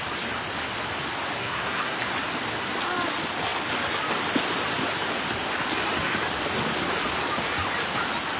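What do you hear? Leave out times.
Steady rush of water in a wave pool, with faint shouts of swimmers in the distance.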